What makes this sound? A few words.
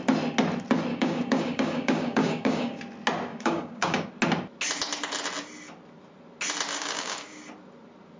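angle grinder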